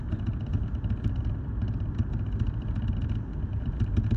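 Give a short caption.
Sapporo subway 5000-series rubber-tyred train running through a tunnel: a steady low rumble with a faint steady high tone and scattered light clicks.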